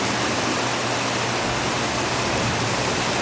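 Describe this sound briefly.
Rain pouring down in a thunderstorm, an even, unbroken hiss at a steady level.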